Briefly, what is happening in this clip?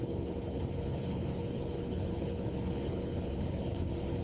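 Cessna 175's piston engine and propeller droning steadily in cruise flight, heard inside the cockpit, with an even pitch throughout.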